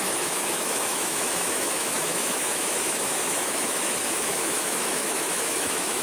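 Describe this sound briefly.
Steady rushing of a shallow rocky stream spilling over small cascades.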